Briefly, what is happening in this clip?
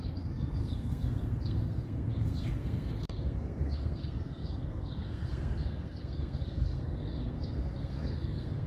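Small birds chirping in quick, repeated short notes over a steady low rumble.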